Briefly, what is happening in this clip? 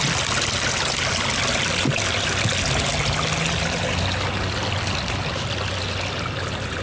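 Small stream running and trickling over rocks, a steady, even water sound.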